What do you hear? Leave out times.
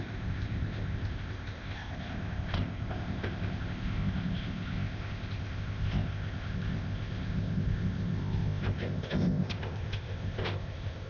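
Diesel engines of a Komatsu excavator and a dump truck running steadily, with scattered knocks and clatter of soil and rock dropping into the truck's steel bed.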